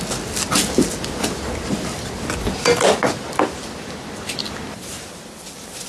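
A wooden spoon knocking and scraping against an enamel bowl as a man eats soup: a few faint clinks about half a second in, then a cluster of sharper clicks around two and a half seconds in.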